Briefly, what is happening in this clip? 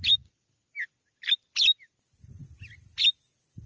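Javan mynas (jalak kebo) calling.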